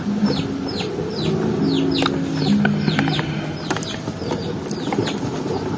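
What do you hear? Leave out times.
Birds calling.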